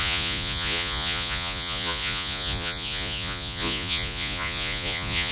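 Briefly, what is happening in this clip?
Steady high hiss of outdoor farmyard background, with a few faint, brief bird calls and light movement in a pig pen.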